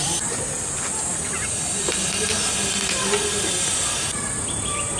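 Pruning shears snipping a dragon fruit off its stem: a quick run of sharp clicks about halfway through, over a steady high hiss.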